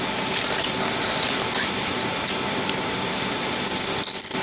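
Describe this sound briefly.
Small scissors snipping paper in short, faint cuts, coming in a few clusters as they work closely along the traced outline of a paper cut-out.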